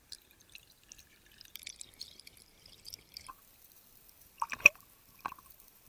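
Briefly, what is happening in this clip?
Irregular clicks and knocks with light water sloshing, picked up by an underwater camera, from a freediver handling a speargun and a speared dentex on the line.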